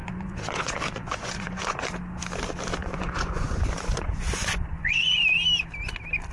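Scuffing footsteps and crackles on loose gravel and stones, with a steady low rumble underneath. About five seconds in comes a single high, wavering call lasting a second and a half.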